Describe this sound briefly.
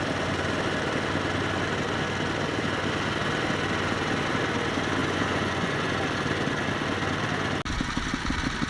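Kubota DC-70 combine harvester running steadily as it crawls on its tracks through a muddy rice paddy.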